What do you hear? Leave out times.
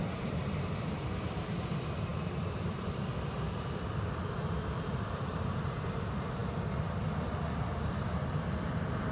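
Sikorsky S-61N helicopter running on the ground: a steady high turbine whine over the noise of its turning rotor.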